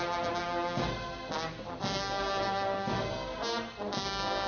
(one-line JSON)
{"title": "Hahndorf Town Band, Hahndorf, South Australia - Hahndorf Marching Band", "date": "2009-05-09 06:37:00", "description": "Battle of the bands in Hahndorf today. I missed the first band to march through but was just in time to catch the home town band. Unfortunately there was only the two bands this year.\nHahndorf lost to Mitcham Town Band by just one point in both the marching and stage judging. Maybe next year.....\nRode NT4 direct into a Sound Devices 702 CF Recorder\nRecorded at 11:30am on 9 May 2009", "latitude": "-35.03", "longitude": "138.81", "altitude": "334", "timezone": "Europe/Berlin"}